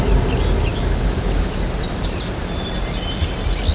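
Birds chirping in forest ambience: short high calls over a steady low rumble.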